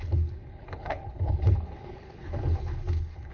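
Coxed four rowing shell under way: water rushing past the hull, sharp knocks from the oars in their oarlocks, and low rumbling surges that come and go with the stroke every second or so.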